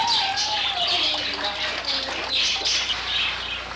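Small birds chirping and calling in quick irregular bursts, over a trickle of water from a small fountain.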